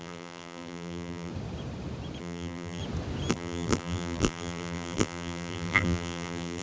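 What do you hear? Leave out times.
Rock knocked against rock to split a fossil-bearing concretion.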